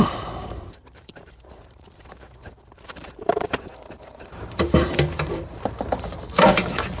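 Screwdriver prying and scraping at the edge of a Toyota Prius's silicone-sealed lower oil pan: scattered small metal clicks and scrapes, with one sharp, louder knock near the end as the pan is worked loose.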